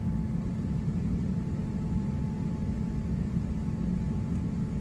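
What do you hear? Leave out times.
Cabin noise of an Airbus A350-900 taxiing: the steady low rumble of its Rolls-Royce Trent XWB engines at taxi power, with a faint steady whine.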